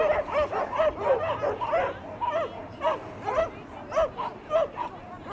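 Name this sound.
dog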